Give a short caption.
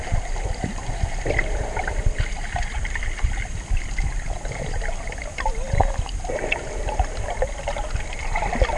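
Underwater ambience picked up by a submerged camera: a low water rumble with scattered small clicks and crackles.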